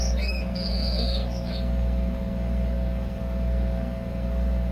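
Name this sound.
canary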